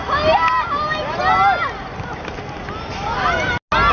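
High-pitched children's voices shouting and calling out across a football pitch during play. The sound cuts out briefly near the end.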